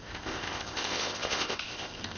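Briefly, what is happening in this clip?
Phillips screwdriver driving a small safety screw into a dolly wheel's axle push button.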